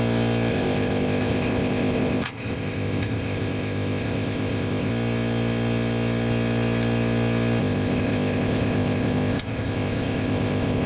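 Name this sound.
air compressor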